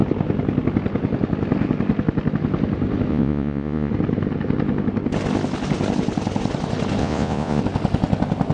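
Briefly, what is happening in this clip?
Bell AH-1 Cobra attack helicopters with two-blade main rotors running, a rapid even beat of the blades over a steady low engine hum.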